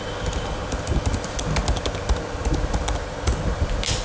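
Typing on a computer keyboard: a run of irregular key clicks starting about half a second in, over a steady low background hum.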